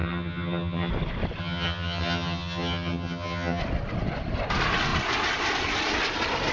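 BAE Hawk jet trainer's turbofan engine, heard as a steady jet roar from a low display pass. The sound turns louder and harsher in its upper range suddenly about four seconds in.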